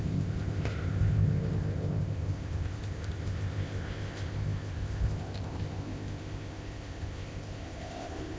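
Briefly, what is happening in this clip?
Street traffic: vehicle engines running.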